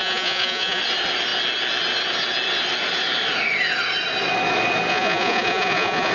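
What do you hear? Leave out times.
Metabo angle grinder under a vacuum dust shroud, grinding epoxy coating off a concrete floor with a steady high whine and scraping.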